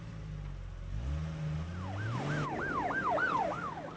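A vehicle engine running, its pitch rising about one and a half seconds in as it speeds up, then an emergency siren wailing in quick rising-and-falling sweeps, about three a second. A short chime starts just before the end.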